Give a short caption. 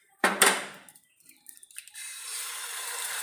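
A few sharp knocks and clinks of kitchen utensils.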